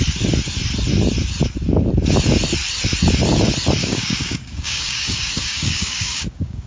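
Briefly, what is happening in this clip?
Aerosol spray-paint can spraying in three long hisses.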